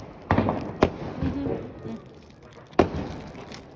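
Diwali firecrackers going off: three sharp bangs, about half a second in, a second in and three seconds in.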